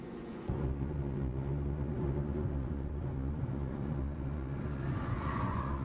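Steady low road and engine rumble heard inside a car cabin at highway speed; the rumble steps up abruptly about half a second in and then holds steady.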